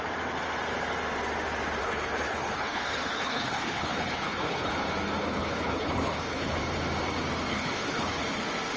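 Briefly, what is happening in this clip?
Class 150 Sprinter diesel multiple unit pulling away from the platform.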